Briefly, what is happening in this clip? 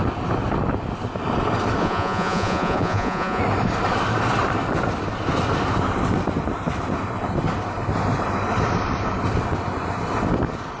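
Passenger train running at speed, a steady rumble of the wheels and rushing air coming in through an open barred window.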